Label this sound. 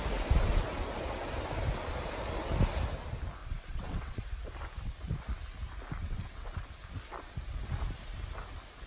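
rapids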